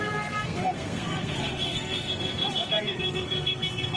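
A vehicle horn sounds one long, steady held note over crowd chatter and street traffic.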